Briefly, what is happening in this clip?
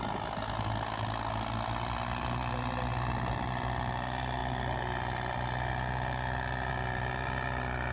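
Sonalika DI 35 tractor's diesel engine working hard under heavy load as it drags a sandbag-weighted harrow through ploughed soil, its pitch sagging slowly under the strain.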